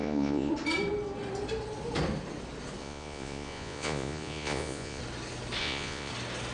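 Background hum of a large exhibit hall, a steady low drone that becomes plain about halfway through, with a few scattered knocks and footsteps as people walk through.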